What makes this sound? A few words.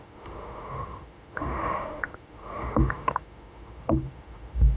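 breathing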